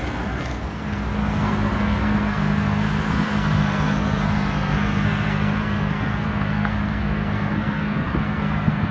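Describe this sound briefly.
City street traffic: a steady rush of passing cars under a low, even engine hum.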